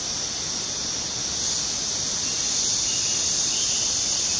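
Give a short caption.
Rainforest insect chorus.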